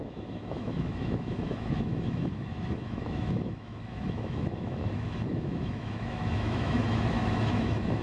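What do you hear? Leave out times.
Hyundai crawler excavator's diesel engine running hard under load, its hum steady in pitch and swelling in stretches as the boom and bucket pull the machine through deep mud.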